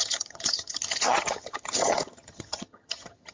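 Foil wrapper of a Panini Chronicles baseball-card pack being torn open by hand and crinkled, a run of irregular rips and rustles that thin out after about three seconds.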